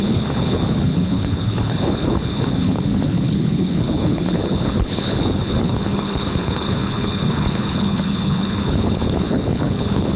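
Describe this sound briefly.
Voyager 2's Plasma Wave Subsystem (PWS) recordings played as sound: a dense crackling static with steady tones running through it, one high and others low like a hum.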